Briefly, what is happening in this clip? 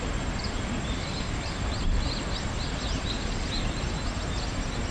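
Outdoor ambience of many small, high chirping insects calling over and over, with a low wind rumble on the microphone.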